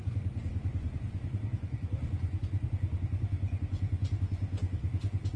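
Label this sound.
engine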